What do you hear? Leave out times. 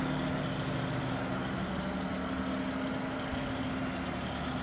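Vintage Massey Ferguson combine harvester's engine running steadily as the machine drives slowly.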